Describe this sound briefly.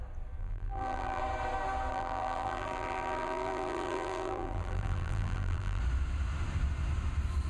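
BNSF freight train with GE ES44DC and C44-9W diesel locomotives rumbling past, pulling double-stack intermodal cars with wheel clatter.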